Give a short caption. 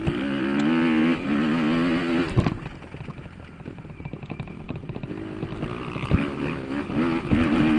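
Motocross bike engine pulling hard, its pitch climbing again and again in four loud stretches, with the throttle backed off in between.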